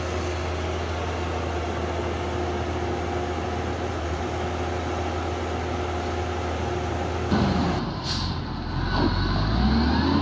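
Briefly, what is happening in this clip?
Steady hum and whine of a Huina remote-control toy excavator's electric motors and gearboxes as it digs sand.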